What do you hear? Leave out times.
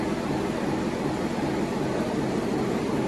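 Large twin-turbo diesel engine running steadily: a dense, rapid, even firing rhythm with a steady hum underneath, holding the same speed and loudness throughout.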